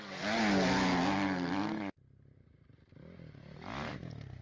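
Dirt bike engine revving loud and close, its pitch rising and falling, cut off abruptly about two seconds in. Then another dirt bike revs up as it passes close, loudest about four seconds in.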